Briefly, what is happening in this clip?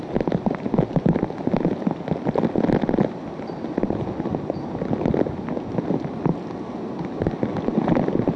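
Hurricane-force wind and driving rain: a steady rushing noise.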